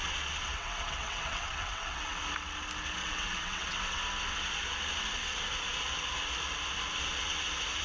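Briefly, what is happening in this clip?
Renault Mégane RS driven hard, heard from a camera mounted outside the body beside the front tyre: a heavy, constant wind rumble and road noise, with the turbocharged four-cylinder engine's pitch climbing several times as the car accelerates.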